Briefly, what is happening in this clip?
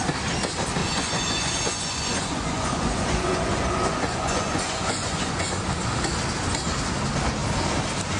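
Freight train of tank cars, boxcars and gondolas rolling past close by: a steady rumble with the clickety-clack of wheels over the rail joints.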